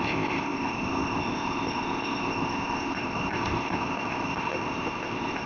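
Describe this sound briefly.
A steady electrical hum, with a few faint clicks of a spoon against a plastic tub as rice-flour batter is stirred by hand.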